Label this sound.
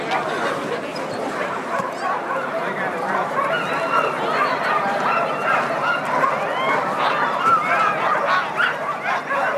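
dogs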